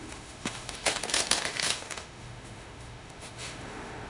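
Cardboard hockey trading cards being handled and flicked onto a stack: a quick run of small clicks and rustles about a second in, then fainter handling.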